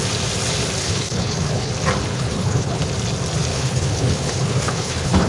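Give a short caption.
Chicken leg pieces frying in oil in a karahi (wok), a steady sizzle, while being fried uncovered until golden.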